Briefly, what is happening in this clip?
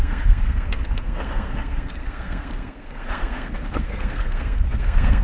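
Mountain bike rolling downhill on a dirt track: a steady low tyre rumble and wind on the microphone, with scattered clicks and rattles.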